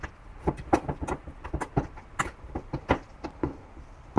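Metal spoon knocking against a stainless steel mixing bowl while mashing steamed sweet potato: an irregular run of short clinks, about three or four a second.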